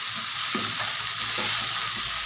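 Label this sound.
frying food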